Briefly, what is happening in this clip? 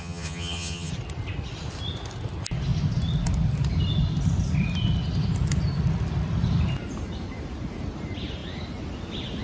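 Small birds chirping on and off.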